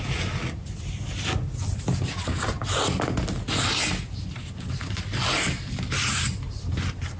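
A sheet of paper rustling and rubbing as it is pressed into a crease on a tabletop and then lifted and unfolded, in a few short soft swishes.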